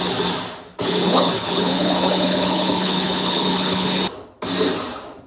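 Handheld immersion (stick) blender running in a beaker, blitzing a liquid marinade of orange juice, olive oil and garlic cloves. It stops briefly about half a second in, runs steadily for about three more seconds, then gives one short final pulse.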